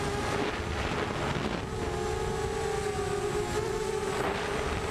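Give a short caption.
Racing quadcopter's motors and propellers buzzing steadily, heard from the onboard camera, over a rush of wind noise.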